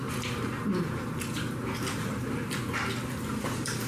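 Close-up eating sounds: chewing, wet mouth smacks and scattered short crunches of Doritos tortilla chips and fried chicken, with a brief hummed vocal sound about a second in.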